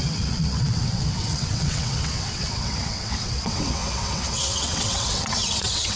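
Forest ambience: a steady high drone of insects (crickets or cicadas) over a low rumble, with a few faint clicks and a sharper tick near the end.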